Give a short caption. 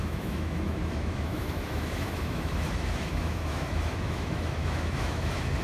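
Freight train of enclosed autorack cars rolling steadily past, a continuous low rumble of steel wheels on the rails with occasional sharp clicks.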